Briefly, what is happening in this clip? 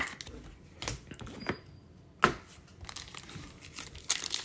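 Trading cards being handled, with scattered light clicks as they are sorted.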